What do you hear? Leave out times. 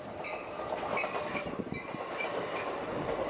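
Amtrak bi-level passenger train rolling past close by, its wheels clacking over the rail joints in a steady rhythm under a continuous rumble.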